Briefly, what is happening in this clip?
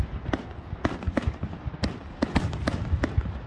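Fireworks display.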